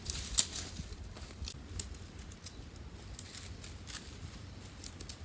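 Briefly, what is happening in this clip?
Thin sticks and leafy branches being handled as poles are set into a tipi-style frame: scattered clicks, light snaps and rustling.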